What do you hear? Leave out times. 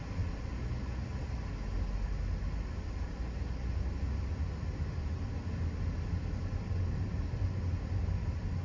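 Mazda CX-30 accelerating from a crawl up to about 40 mph, heard from inside the cabin.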